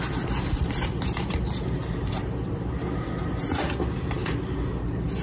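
Pokémon trading cards being slid and flicked one by one from the back of the pack's stack to the front: small irregular papery rustles and clicks, with a sharper flick about three and a half seconds in.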